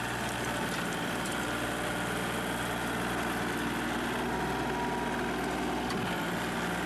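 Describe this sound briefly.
Small Kubota diesel tractor engine running steadily while it drives a rotary tiller through the soil, its note shifting to a new pitch a few times.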